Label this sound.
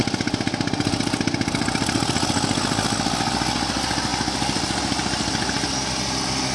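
tractor engine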